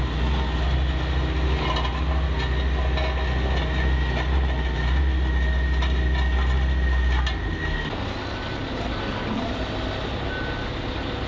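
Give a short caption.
Scania R520 truck's V8 diesel engine running steadily.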